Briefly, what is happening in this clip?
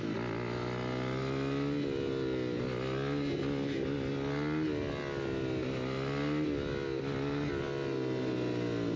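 Motorcycle engines on the move, the nearest one's note repeatedly rising and falling as it accelerates, shifts and eases off, with other bikes running alongside and wind rushing past.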